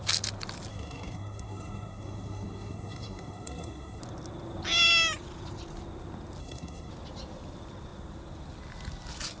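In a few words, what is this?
cat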